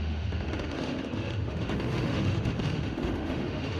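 Fireworks finale: a dense, steady crackle of many comets, fountains and aerial shells firing at once, with a low rumble underneath.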